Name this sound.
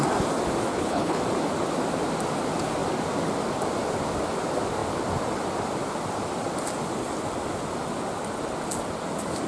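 stream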